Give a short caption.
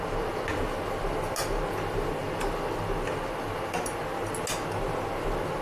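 Steel ladle clinking against a cooking pot and a metal plate as boiled rice dumplings are scooped out of the water.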